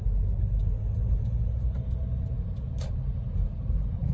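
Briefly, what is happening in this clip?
Steady low rumble of a car driving, heard from inside the cabin.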